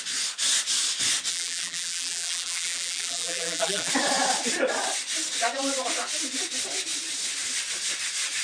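A painted interior wall being hand-sanded: a steady, raspy hiss of abrasive rubbing on the wall in short, quick strokes, starting abruptly.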